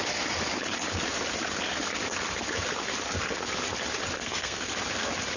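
Heavy rain falling steadily, heard from under a canopy: an even hiss scattered with many small ticks of individual drops.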